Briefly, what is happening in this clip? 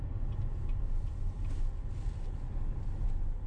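Road noise heard from inside a moving car's cabin: a steady low rumble of tyres and engine while driving.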